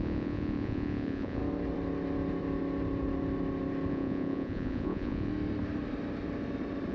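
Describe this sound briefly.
Yamaha MT-10's crossplane inline-four engine running under way, heard from the rider's seat over wind rush.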